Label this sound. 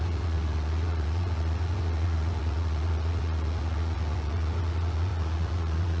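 light aircraft engine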